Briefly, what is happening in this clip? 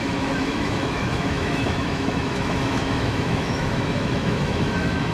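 Empty coal hopper cars of a freight train rolling past, a steady rumble of steel wheels on rail.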